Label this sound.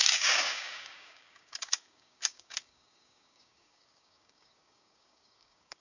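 rifle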